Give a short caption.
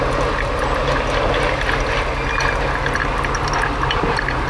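A motor vehicle's engine rumbles low and loud.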